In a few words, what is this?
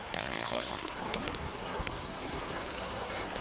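fly reel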